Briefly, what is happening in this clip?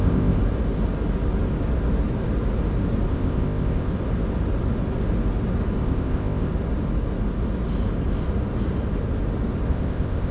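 Boeing 737-800 flight-deck noise on final approach: a steady rushing of airflow and engines that holds level throughout.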